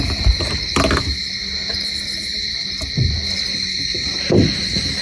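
Steady high-pitched chorus of night insects such as crickets, with a couple of short thumps, the louder one about four seconds in.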